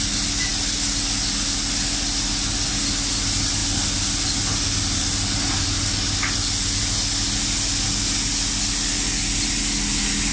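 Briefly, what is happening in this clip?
Basket-model grain thresher running steadily while threshing green gram (moong) plants.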